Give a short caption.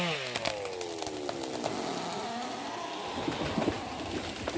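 Stihl chainsaw making the felling cut through a tree trunk.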